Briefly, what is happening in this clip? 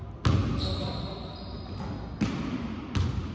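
Basketball bouncing on a hardwood gym floor: four loud, irregularly spaced thuds that echo through the hall.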